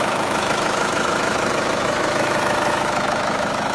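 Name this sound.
car engine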